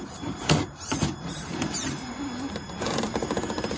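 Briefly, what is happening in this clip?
Small electric motor and gearbox of a Traxxas TRX-4 Ford Bronco RC crawler whining, its pitch rising and falling with the throttle as the truck climbs a rock.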